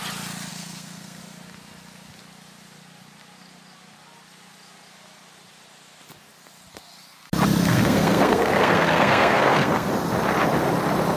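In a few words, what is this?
wind noise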